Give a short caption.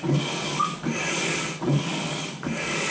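Manual air pump inflating an inflatable swim ring.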